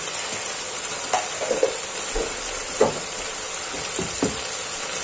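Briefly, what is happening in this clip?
Chicken pieces, potatoes and vegetables sizzling steadily in a hot pan, with a few brief pops and spits scattered through.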